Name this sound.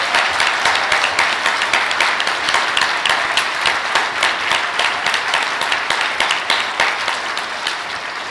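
applause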